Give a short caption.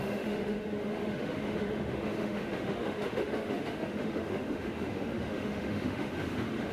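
Double-stack intermodal train's loaded container well cars rolling past at steady speed: a continuous rumble of steel wheels on rail.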